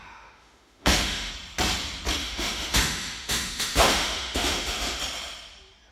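Several loaded barbells with bumper plates dropped from overhead onto rubber gym flooring: a loud thud about half a second in, then a series of further thuds and clatter over the next few seconds, dying away near the end.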